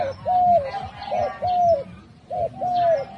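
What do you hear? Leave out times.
A gamebird calling.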